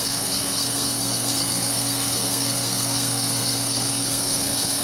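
Insects chirring steadily in the bush, with a faint pulsing to the high-pitched drone, over a low steady hum.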